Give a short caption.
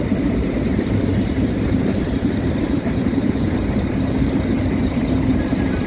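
Steady running drone of a bus engine.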